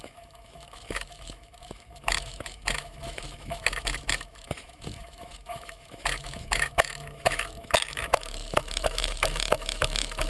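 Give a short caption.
36-inch Coker unicycle tire rolling over a dry, rocky dirt trail, with gravel crunching and frequent sharp knocks and rattles from the camera mount.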